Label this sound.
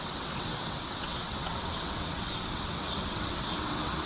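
insects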